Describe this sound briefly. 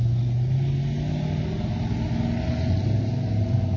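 Classic Holden sedans driving slowly past one after another, their engines giving a steady low rumble.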